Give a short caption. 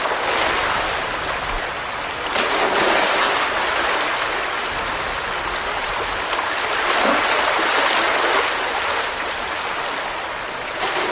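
Shallow stream running, with water poured from a bucket into plastic drums in several gushes.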